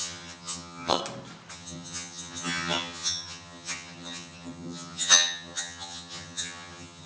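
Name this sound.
cutlery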